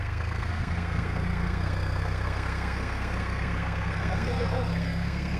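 Farm tractor's diesel engine running with a steady, low drone while it hauls a trailer of soil.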